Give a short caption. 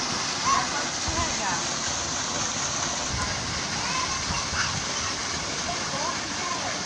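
Steady rush of water pouring from a pipe spout into a shallow pool, with splashing from people wading in it. Faint voices are heard now and then over the water.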